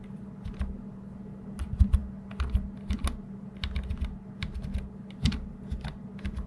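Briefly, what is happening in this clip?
Typing and tapping on a rainbow-backlit computer keyboard: an irregular stream of key clicks.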